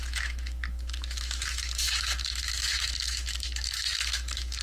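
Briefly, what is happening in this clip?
Trading card box and pack being opened by hand.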